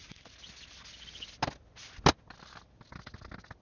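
Blackboard eraser rubbing across a chalkboard for about a second and a half, followed by two sharp knocks, the second the louder.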